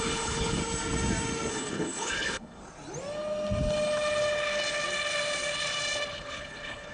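RC foam seaplane's electric motor and propeller whining under power as it runs across the water on takeoff. The pitch climbs and holds steady, then drops and cuts off just under two and a half seconds in. It climbs again to a slightly higher steady whine that fades near the end.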